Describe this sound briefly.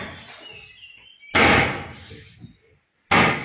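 Lift-up kitchen wall-cabinet doors banging as they are worked by hand.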